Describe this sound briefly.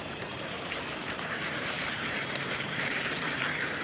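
Live steam model Forney locomotive running, its steam hissing and swelling slowly up and down.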